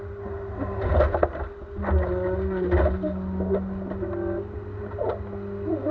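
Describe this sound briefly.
Ponsse Elk forwarder's diesel engine running with the crane's hydraulics whining, the pitch shifting as the crane works.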